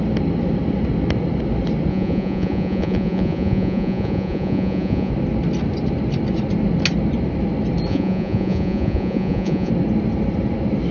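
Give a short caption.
Cabin noise inside an Airbus A321 taxiing into the gate after landing: a steady low rumble of the engines at idle and the airframe rolling, with a few faint clicks.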